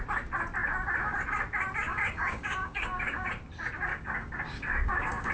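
A small group of birds calling, a faint, steady stream of short chattering notes that thins briefly partway through.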